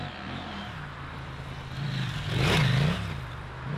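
Husqvarna Norden 901 motorcycle's 889 cc twin-cylinder engine revving as the bike rides past on a gravel track. The engine note rises and falls with the throttle and is loudest about two and a half to three seconds in.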